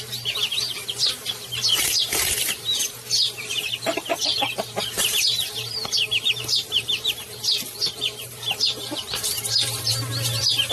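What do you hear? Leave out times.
Eurasian tree sparrow caught in a wire-mesh trap, chirping over and over in short high notes.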